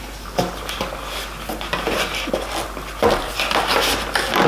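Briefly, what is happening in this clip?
Handling noises: scattered light clicks and rubbing as small items are moved and handled on a desk.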